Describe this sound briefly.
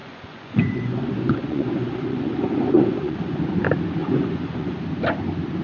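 Footsteps and small handling clicks in an indoor corridor.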